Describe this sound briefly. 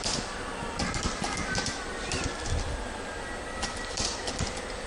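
Computer keyboard being typed on slowly: irregular keystroke clicks in short runs with pauses between, over a steady faint hiss.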